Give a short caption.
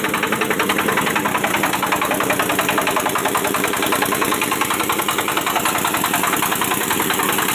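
A steady mechanical running noise, like an engine or motor-driven machine, with a fast even beat.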